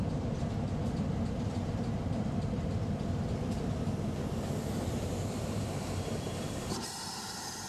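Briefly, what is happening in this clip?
Class 17 Clayton diesel locomotive running steadily, heard from inside its cab as it moves along the line.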